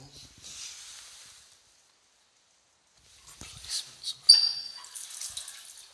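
Water trickling from an old cross-head tap into a ceramic washbasin, with a few clicks and a short, high squeak just before the end.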